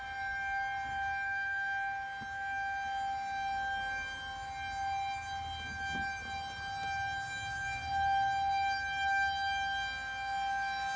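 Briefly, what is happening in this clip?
Federal Signal 2001-130 rotating outdoor warning siren sounding a steady single-pitch wail for a tornado warning.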